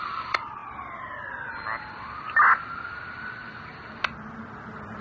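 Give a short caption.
A siren-like wailing tone gliding slowly up and down.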